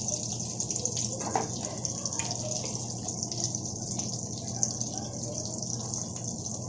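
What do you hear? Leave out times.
Halved boiled eggs sizzling in hot oil in a nonstick frying pan, a steady hiss. A steel spatula turning them scrapes and taps against the pan now and then.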